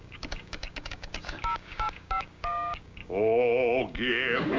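Keypad buttons clicking quickly, then four short two-tone touch-tone beeps as a number code is keyed into a robot's chest keypad. A loud warbling sound follows near the end.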